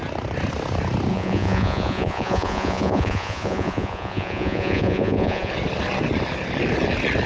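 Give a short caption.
Cessna 182 Skylane's propeller and piston engine running at low power as the plane taxis, a continuous drone that swells unevenly.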